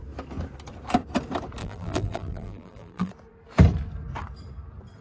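Seat and engine cover in a Tata Ace Gold cab being handled and lifted: a run of clicks, knocks and rattles, with one louder thump a little before four seconds in.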